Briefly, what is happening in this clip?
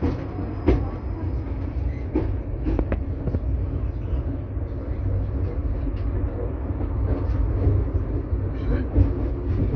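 KTM-23 tram running along the track, heard from inside the car: a low rumble from the wheels and running gear with scattered knocks and clicks, growing louder as it goes.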